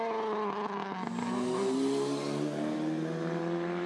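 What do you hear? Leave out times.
Rally car engines revving hard at racing speed, pitch climbing and falling again and again through gear changes and lifts, with some tyre squeal.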